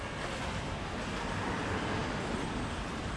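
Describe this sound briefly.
Street traffic: a steady rumble of vehicle engines and road noise, with no pauses.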